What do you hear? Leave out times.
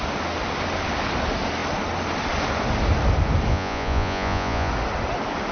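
Heavy ocean surf breaking and churning over rocks: a steady rushing wash of noise.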